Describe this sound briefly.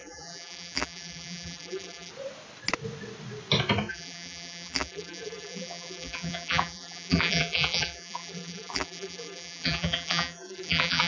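Computer keyboard typing in several short bursts of rapid keystrokes, with single sharp clicks in between from mouse clicks.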